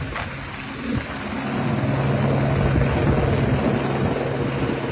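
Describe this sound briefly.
Helicopter hovering and flying overhead while carrying a load slung on a long cable.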